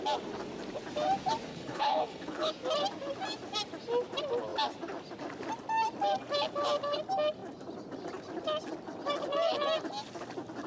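A flock of whooper swans calling: many short, overlapping honking calls, with a brief lull about two-thirds of the way through.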